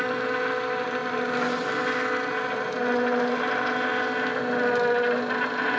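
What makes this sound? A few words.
electric motor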